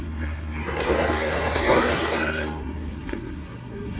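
Rotary cutter blade rolling along a ruler edge and slicing through layers of quilt fabric on a cutting mat: a soft scraping that lasts about two seconds, over a steady low hum.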